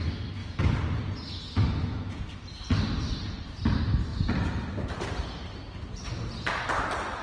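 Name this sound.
basketball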